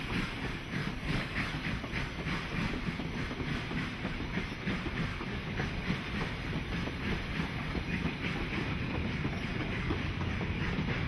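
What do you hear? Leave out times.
Victorian Railways J class steam locomotive working hard up a grade.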